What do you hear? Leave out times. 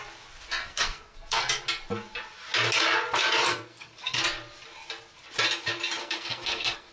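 Metal clanking and knocking from a small sheet-metal wood stove as its folding steel legs are set out and the stove is stood upright, each knock ringing briefly.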